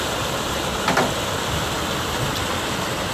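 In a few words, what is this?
wind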